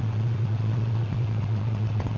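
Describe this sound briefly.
Classic MG Midget's four-cylinder engine and exhaust under way on the road. The note climbs gradually.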